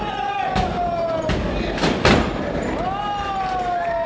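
A few sharp impacts in the wrestling ring, the loudest about two seconds in, over long drawn-out shouts from the spectators.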